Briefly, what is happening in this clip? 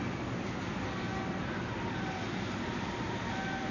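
A long string of firecrackers going off in a loud, continuous, dense crackle.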